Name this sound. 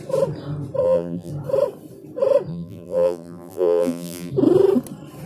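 cat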